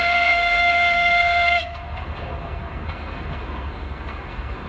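Diesel locomotive horn sounding one steady, high blast of about two seconds that cuts off sharply.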